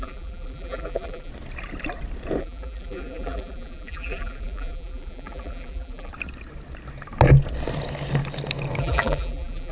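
Muffled underwater sound heard through a GoPro Hero2's waterproof housing held under a lake's surface: a low rumble with scattered faint knocks, and a loud thump about seven and a half seconds in followed by a couple of seconds of noise.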